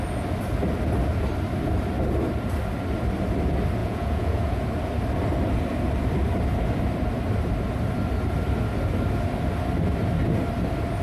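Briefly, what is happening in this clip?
Interior running noise of a retrofitted resistor-controlled Line 1 electric train under way, heard inside the passenger car with its windows open: a steady rumble of wheels on rail under a constant hum.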